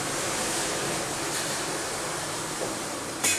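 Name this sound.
ladle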